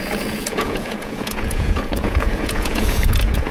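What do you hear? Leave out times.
Mountain bike riding a dirt and rock trail: wind rushing over the microphone and the tyres rolling, with frequent clicks and rattles from the bike.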